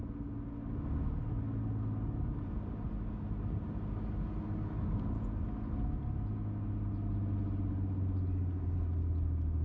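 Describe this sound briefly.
Car engine and tyre noise heard from inside the cabin while driving, a steady low drone whose engine note rises and falls a few times as the speed changes.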